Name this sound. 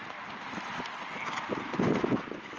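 horse hooves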